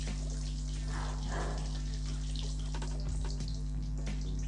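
Fennel seeds and black peppercorns frying in hot oil in a kadai, with a steady sizzle and scattered small pops and crackles as the peppercorns burst. A steady low hum runs beneath.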